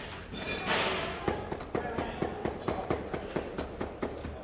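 Serving clatter: a rustling burst about a second in, then a quick run of sharp clicks and taps, about four a second, from a metal skimmer against the plov kazan and plastic takeaway containers being handled.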